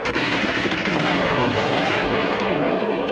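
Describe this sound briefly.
Sustained machine-gun fire mixed with rifle shots from a WWII battle scene, a dense, continuous rattle.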